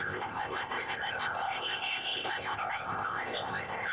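Speech: a young woman talking close to a handheld microphone, with other people's voices chattering around her.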